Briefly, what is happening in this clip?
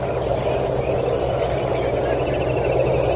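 Steady outdoor background noise with a low hum.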